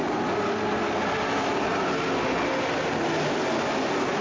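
Several dirt-track race trucks' engines running at racing speed as they circle the track, a steady drone of overlapping engine notes.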